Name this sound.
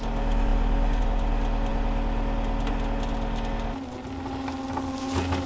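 winch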